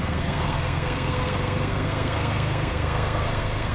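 The rider's own motorcycle engine running at low speed while creeping through slow traffic: a steady low engine note under a constant hiss of air and road noise.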